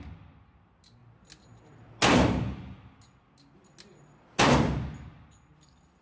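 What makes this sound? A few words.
pistol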